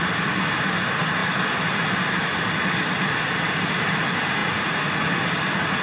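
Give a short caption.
Steady running noise of an E4 series Shinkansen at speed, heard from inside the passenger cabin: an even rumble and hiss.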